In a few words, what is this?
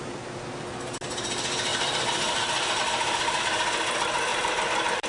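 wood lathe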